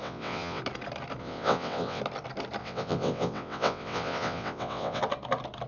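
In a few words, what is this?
computer keyboard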